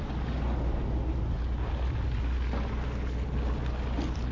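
Steady low rumble of the fishing boat's engine running at a constant pitch, with wind and sea noise over it.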